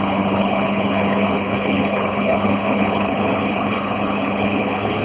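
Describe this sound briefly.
Wood-Mizer hydraulic portable bandsaw mill running steadily, its engine under load as the band blade saws through a log and blows out sawdust.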